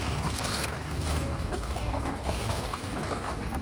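Water sloshing and splashing around a crowd of mute swans and mallard ducks jostling and dabbling at the water's edge. Many small splashes and pecks come and go over a steady low rumble.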